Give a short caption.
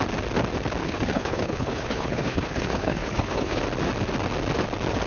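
Steady in-flight noise from an open rear cargo ramp.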